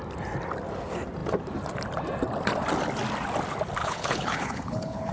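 Wind buffeting the microphone on a small boat, over a low running engine, with water splashing at the hull where a tarpon is being handled at the side of the boat.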